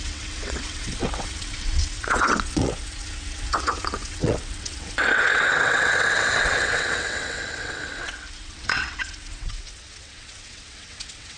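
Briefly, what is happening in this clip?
Beef intestines (gopchang) sizzling in a hot pan on a tabletop burner: a steady frying hiss.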